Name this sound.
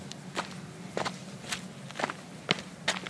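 footsteps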